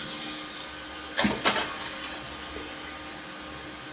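Cotton crochet twine and a crochet hook being worked through a stitch: a short cluster of quiet scratchy rustles about one and a half seconds in, with a few fainter ticks just after.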